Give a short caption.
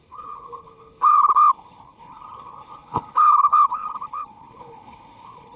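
Local zebra dove (perkutut) singing vigorously.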